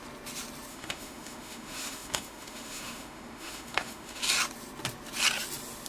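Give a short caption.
Baseball trading cards being flipped through by hand one at a time: soft slides and clicks of card stock against card stock.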